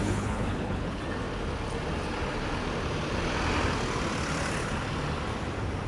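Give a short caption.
City street traffic: a steady rumble of passing cars.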